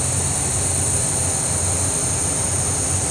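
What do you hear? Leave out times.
Steady hiss of compressed air from a gravity-feed airbrush spraying fine silver paint, running without a break over a low steady rumble.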